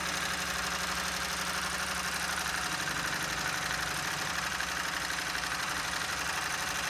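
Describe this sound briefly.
Homemade Stirling engine built on a 100cc four-stroke dirt-bike cylinder, just fired up and running with a steady, loud hissing noise and uneven low thuds.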